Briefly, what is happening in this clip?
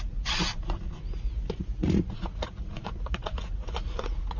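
Handling of a plastic clamp meter as it is taken apart.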